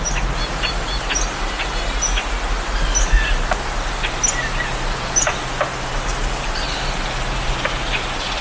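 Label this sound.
bird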